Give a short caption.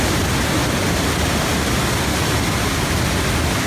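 Waterfall and whitewater rapids.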